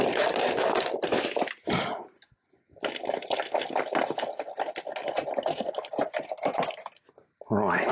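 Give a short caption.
Loose soil substrate poured from a small container into a glass terrarium.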